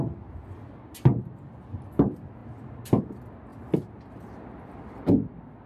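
Footsteps on metal chequer-plate steps, seven short knocking treads about a second apart.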